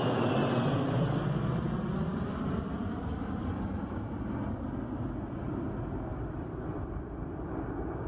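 Airbus A319 airliner's twin turbofan jet engines at climb power just after takeoff: a steady jet roar passing overhead, its pitch falling as it passes and slowly fading as the plane climbs away.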